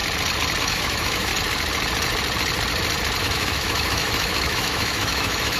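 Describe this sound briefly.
Hyundai Venue's turbocharged three-cylinder petrol engine idling with a misfire, which the mechanic traces to weak spark from the plugs in cylinders one and two.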